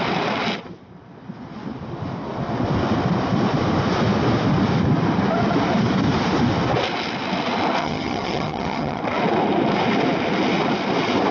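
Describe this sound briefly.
Wind rushing over the microphone of a camera flying with a paraglider.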